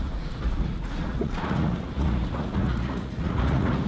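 Irregular low thuds and light knocks: footsteps of a person walking across the meeting-room floor, picked up by the table microphones.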